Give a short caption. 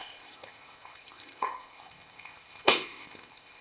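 Sawn log rounds knocking together as they are set down and stacked.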